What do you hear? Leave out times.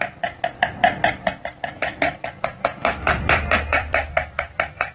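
Wire balloon whisk beating cream and powdered sugar by hand in a bowl as the cream thickens.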